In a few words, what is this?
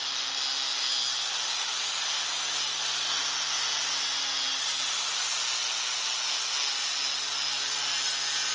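angle grinder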